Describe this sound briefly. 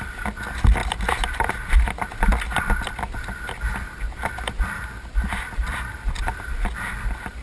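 Mountain bike ride noise picked up by a helmet camera: wind buffeting the microphone and the bike rattling and clattering over a rocky dirt trail, with sharp knocks from bumps.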